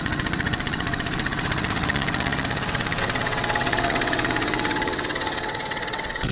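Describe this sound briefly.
Kubota walking tractor's single-cylinder diesel engine chugging hard in rapid, even beats while it drags a trailer loaded with rice sacks through deep field mud, stuck and straining under the load.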